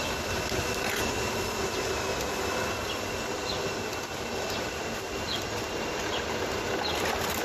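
Steady rolling rumble and wind noise of a bicycle ride on a paved cycle path, with a few sharp clicks and rattles about half a second in.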